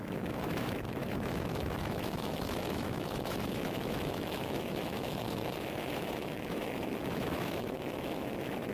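Force-9 gale wind buffeting the camera microphone: a loud, steady, low rumbling noise.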